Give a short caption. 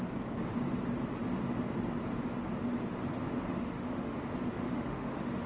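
Car driving on a paved road, heard from inside the cabin: steady tyre and engine noise with a low hum.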